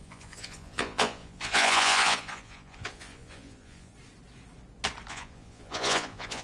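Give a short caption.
Antibacterial wipe rubbed briskly across a desktop in short separate swipes, with plastic rustling and a few light clicks and knocks.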